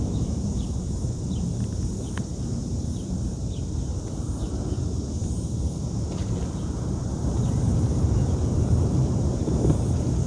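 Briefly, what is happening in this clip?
Insects trilling steadily at a high pitch. Beneath them a low hum rises and falls.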